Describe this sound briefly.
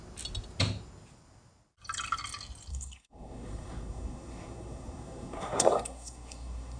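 A string of short kitchen sounds broken up by cuts, among them melted ghee pouring and dripping through a fine-mesh strainer into a glass jar.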